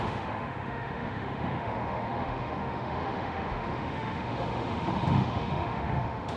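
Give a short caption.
Steady noise of freeway traffic passing at speed, with a few sharp knocks.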